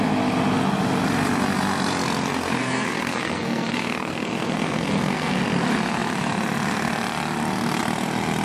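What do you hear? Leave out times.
Several champ kart engines racing together at speed, a steady buzzing drone that wavers up and down in pitch as the karts go through the turns and pass.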